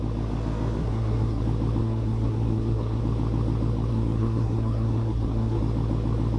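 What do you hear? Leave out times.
2016 Dodge Challenger SRT Hellcat's supercharged 6.2-litre HEMI V8 idling steadily through its stock exhaust, warming up after a cold start.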